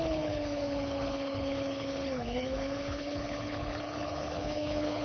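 Electric hand mixer running, its beaters whirring through a runny batter: a steady motor whine that drops slightly in pitch just after the start and dips briefly about halfway through.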